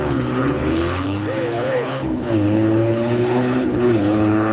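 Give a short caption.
Classic Fiat 500's two-cylinder engine revving hard, its pitch rising and falling over and over as the car is thrown through a slalom.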